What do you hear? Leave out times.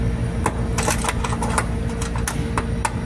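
Machinery running with a steady hum made of several constant tones and a strong low rumble, with scattered light clicks and knocks over it.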